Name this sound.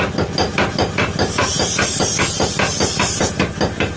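power hammer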